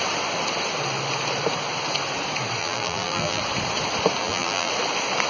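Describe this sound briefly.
Small sea waves washing onto a sandy beach, a steady rushing.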